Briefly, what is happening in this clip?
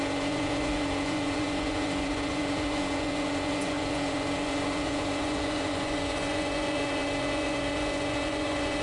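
Home-made hydraulic press's pump unit running with a steady hum and a constant tone, while the pressure is slowly built up through the regulator valve.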